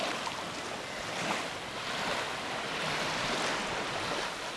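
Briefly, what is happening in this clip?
Shallow sea water lapping and sloshing at the shoreline, with wind buffeting the microphone.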